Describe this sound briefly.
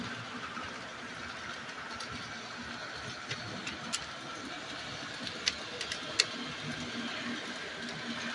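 Model train running on the layout: a steady mechanical whirr of the locomotive motor and wheels on the rails.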